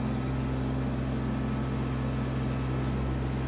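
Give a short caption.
Kubota LX2610 compact tractor's three-cylinder diesel engine running steadily at a constant speed.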